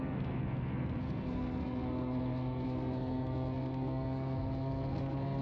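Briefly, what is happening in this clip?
Yamaha XSR900's inline three-cylinder engine through an Arrow aftermarket exhaust, heard close at the silencer while riding at a steady cruise, its pitch drifting gently.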